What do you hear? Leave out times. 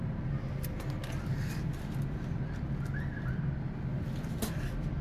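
Steady, loud machinery drone.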